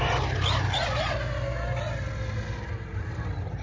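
Whine of an electric RC truck's motor, dropping steadily in pitch over the first second and a half, over a steady low rumble.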